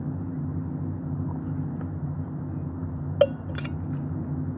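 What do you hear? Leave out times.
Steady low drone of motorboat engines out on the lake. A few short splashes and ticks of water sit on top of it.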